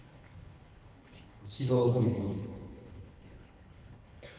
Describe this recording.
Surround audio. Zoom H2. Use Fraunhofer mp3s-player/plug-in for full surround playback: